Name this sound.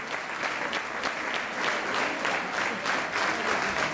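applause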